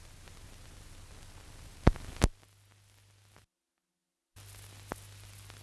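Surface hiss and low hum of an old newsreel's optical soundtrack, with no programme sound, broken by two sharp pops a little after two seconds in. The track then drops out completely for under a second before the hiss returns with one fainter click.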